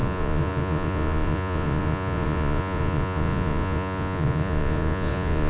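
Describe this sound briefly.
Ship's engine-room machinery running with a steady, loud drone, a constant hum and several steady tones, unchanging throughout.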